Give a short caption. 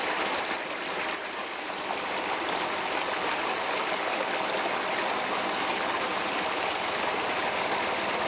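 Off-road buggy's Cummins diesel engine running steadily as it crawls over creek-bed rocks.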